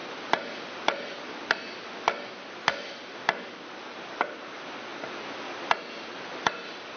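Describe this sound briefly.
Hammer blows on a wooden board held against a cylinder liner, driving the last wet sleeve into a 1967 John Deere 4020's six-cylinder engine block.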